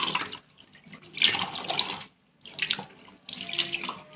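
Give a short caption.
Water from a tap splashing into a sink as something is washed by hand, in irregular splashes broken by two brief silences.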